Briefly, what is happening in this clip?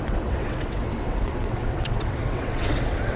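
Steady low rumble of traffic on a highway bridge.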